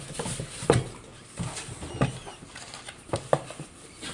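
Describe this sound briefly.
Cats playing in a cardboard box: irregular scratches, taps and thumps on the cardboard.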